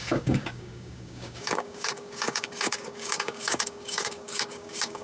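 Chef's knife slicing a watermelon quarter into wedges, a quick run of about ten crisp cuts, each one clicking as the blade goes through the rind and meets the plastic cutting board, about three a second.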